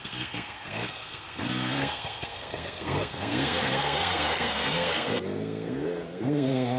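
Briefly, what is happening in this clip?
Husqvarna TE300i's fuel-injected single-cylinder 300cc two-stroke engine revving up and down hard as the dirt bike is ridden off-road.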